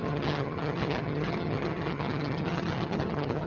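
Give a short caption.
Yamaha 200 hp outboard motor running steadily at speed on a speedboat, mixed with wind blowing on the microphone and rushing water from the wake.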